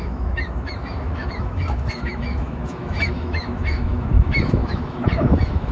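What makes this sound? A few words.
bird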